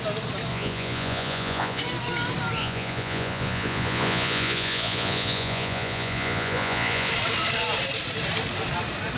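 Outdoor roadside ambience: a steady low rumble with indistinct chatter from a group of men walking, and two brief swells of hiss about halfway through and near the end.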